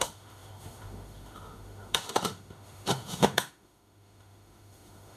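Hard plastic scientific calculators and their slide-on cases clicking and knocking against a tabletop as they are handled and set down: a single click, then two short clusters of clicks, and one more click near the end.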